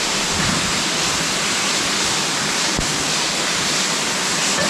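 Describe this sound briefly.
A steady, even hiss with a few short, faint clicks scattered through it.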